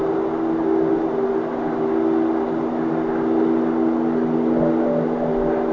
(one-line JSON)
{"title": "Stockbridge, VT, USA - woodfrogs&wind", "description": "through an open window, a cool evening breeze plays a ukulele as a choir of woodfrogs sing along.", "latitude": "43.71", "longitude": "-72.73", "altitude": "476", "timezone": "Europe/Berlin"}